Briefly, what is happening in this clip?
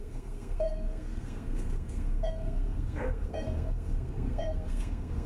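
ThyssenKrupp traction elevator car travelling down at speed.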